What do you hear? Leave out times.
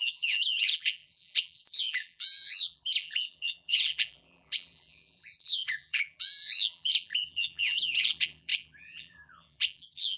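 Oriental magpie-robin singing: a loud, varied run of quick whistled and sharp notes in short rapid phrases, broken by brief pauses.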